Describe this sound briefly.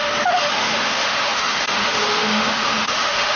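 Steady background hum of room or appliance noise, with a few faint clicks and taps of Lego bricks being picked up and handled.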